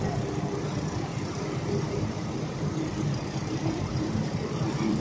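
Passenger train running along the track, heard from a carriage window: a steady rumble of wheels on rails with a low hum.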